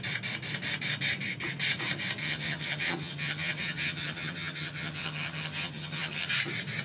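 Spirit box sweeping through radio frequencies: a steady run of evenly chopped bursts of static, several a second, used to listen for spirit voices answering a question.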